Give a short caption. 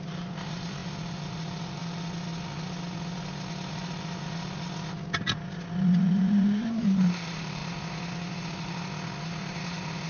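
Hot-air rework station blowing, a steady low hum with an airy hiss that comes and goes, during chip rework on a logic board.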